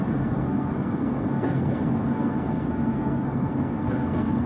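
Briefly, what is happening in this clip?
ČD class 460 electric multiple unit heard from inside a passenger car while under way: a steady rumble of wheels on rails, with a constant high whine.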